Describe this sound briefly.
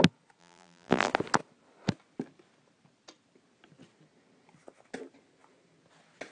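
Handling an open can of wintergreen long-cut dipping tobacco: scattered clicks and short rustles as a pinch is taken from the can and packed into the lip.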